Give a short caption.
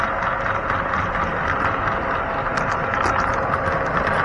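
Large O scale model train running on its track, heard from a car in the train: a steady rolling rumble and hum with scattered sharp clicks.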